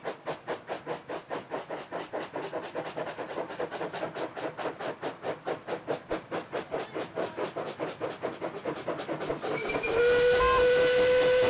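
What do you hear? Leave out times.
Small industrial steam tank locomotive passing while hauling a freight train, its chuffing exhaust beating in a quick, even rhythm that grows louder as it approaches.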